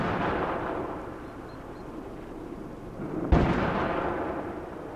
Otterburn Artillery Range - mortar fire at Ridleeshope
Mortar fire, recorded on the ridge above Ridleeshope range, along the Cottonshope road, between the former roman camps on Thirl Moor